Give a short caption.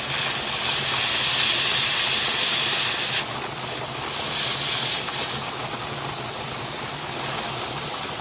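Steady hiss of steam jetting from a travel kettle's steam attachment onto a skein of handspun wool, steam-setting the yarn to relax the excess twist left from spinning.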